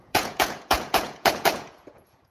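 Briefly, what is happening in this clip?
Shot timer beep.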